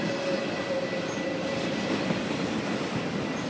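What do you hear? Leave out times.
BNSF freight train's cars rolling past close by.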